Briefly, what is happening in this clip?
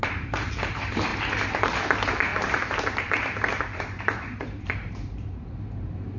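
A group of onlookers clapping.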